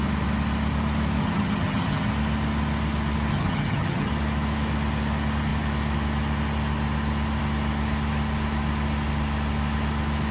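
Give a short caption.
John Deere tractor's diesel engine running at a steady speed while its tipping trailer is raised to unload.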